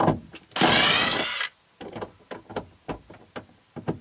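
Cordless impact driver running for just under a second as it backs a grab-handle screw out of a car's roof, followed by a string of light clicks.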